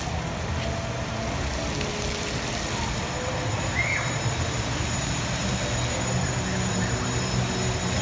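Steady outdoor background noise with a low hum, and a short high chirp about three and a half seconds in.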